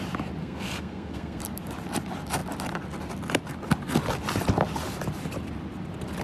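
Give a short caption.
Cardboard shipping box being handled and torn open by hand: irregular crinkling, scraping and tearing of the cardboard, with one sharper, louder crack late on.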